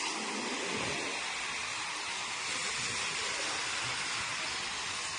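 Surf: small waves breaking and washing up a sand beach in a steady hiss, a little fuller about a second in.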